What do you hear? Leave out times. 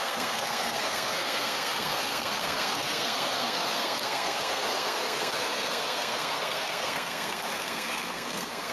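O-gauge three-rail model trains running on the layout: a steady rushing clatter of metal wheels rolling over track.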